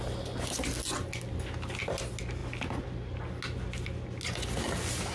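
Bubble wrap crinkling and crackling in irregular bursts as it is handled and pulled off a packed hedge trimmer, with the cardboard box shuffling.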